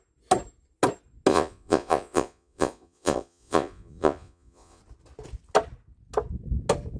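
Two hand hammers, a finishing hammer and a framing hammer, driving nails into wooden lumber: quick, uneven strikes, some overlapping, about two or three a second, with a short pause about two-thirds of the way in.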